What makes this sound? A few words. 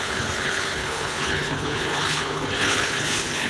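truck engine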